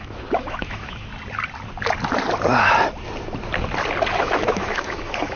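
A carp shot with a bowfishing arrow being hauled in by hand on the line: soft water noise with scattered light knocks against the boat. A short voiced exclamation comes about two and a half seconds in.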